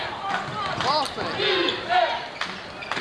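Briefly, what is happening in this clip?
A basketball being dribbled and bouncing on a hardwood court during play, a quick series of sharp bounces, over a constant hubbub of indistinct voices from players and spectators in the gym.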